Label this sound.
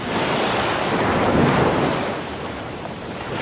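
ocean waves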